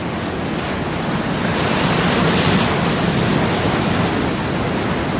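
Surf breaking on a sandy beach, a steady wash of waves that swells to its loudest about one and a half to two and a half seconds in and then eases.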